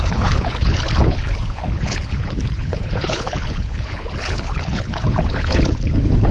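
Double-bladed kayak paddle dipping into choppy water on alternating sides, a splash every second or so, under steady wind buffeting the microphone.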